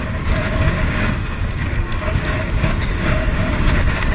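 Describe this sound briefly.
Wind buffeting a chest-mounted action camera's microphone while a bicycle rolls over cobblestones, its tyres rumbling and the frame rattling with many small knocks.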